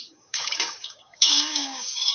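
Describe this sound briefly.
Water splashing in a stainless steel bowl in several short bursts as hands grab at a thrashing orange fish.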